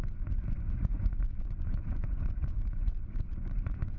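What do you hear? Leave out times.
Polaris 900 side-by-side's engine running steadily as it drives over a rocky dirt trail, with many small knocks from the rough ground.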